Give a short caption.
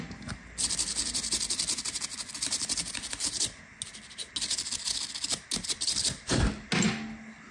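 Fast, crackly scratching and rubbing on a smartphone's parts during a repair, in two stretches.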